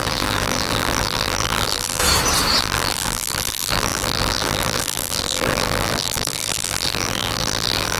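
Small birds chirping repeatedly outdoors, with a few short rubbing and clicking sounds over the top.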